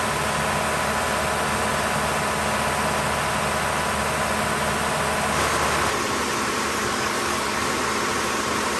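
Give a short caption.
Gardner 6LXB six-cylinder diesel engine of a 100 kVA generator set running steadily at an even speed.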